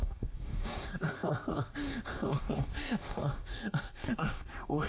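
A man grunting and panting with effort, short voiced breaths about three a second.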